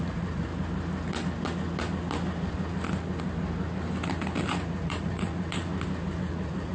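Small plastic toy hairbrush and its cover handled by hand: a dozen or so light plastic clicks and taps, spaced at first, then a quicker cluster around the middle.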